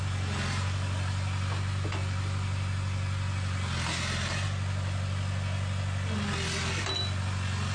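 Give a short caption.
A steady, low mechanical hum at a constant pitch.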